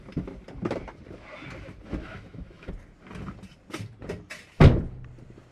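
Knocks and rustling of people moving around inside a car and getting out, then a car door slamming shut about four and a half seconds in.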